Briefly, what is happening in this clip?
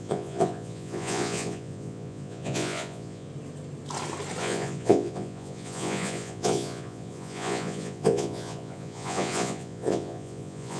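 Milk poured repeatedly from a small metal bowl into an aluminium pot, splashing with clinks and scrapes of metal on metal, for yogurt making.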